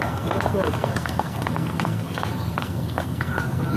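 Outdoor ambience of a sports ground: faint voices with scattered, irregular sharp clicks and knocks over a low steady background rumble.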